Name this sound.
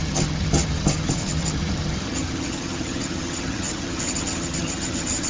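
pencil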